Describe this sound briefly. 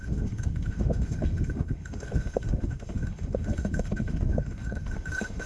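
Mountain bike ridden fast down a rocky dirt trail: a continuous rumble of wind and tyres, with constant knocking and rattling of the bike over rocks and ruts. A steady high ringing tone runs throughout.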